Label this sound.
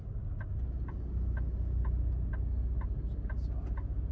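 turn signal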